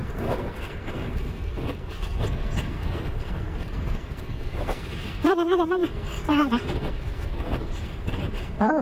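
Short wordless vocal sounds, hums or exclamations, come about five and a half, six and a half and eight and a half seconds in. Under them runs a steady low rumbling noise.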